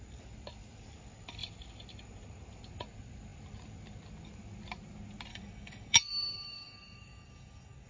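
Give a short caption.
Snap-ring pliers working a small steel snap ring on a centrifugal clutch shaft: light metallic clicks and ticks.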